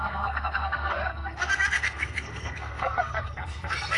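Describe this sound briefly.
Laughter: a long run of quick, rising-and-falling titters over a steady low hum.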